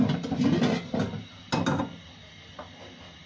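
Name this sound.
cookware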